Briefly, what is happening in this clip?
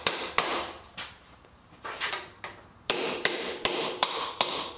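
Hammer driving wooden dowels into the offset, drawbored holes of a breadboard-end joint on a tabletop, pulling the joint tight.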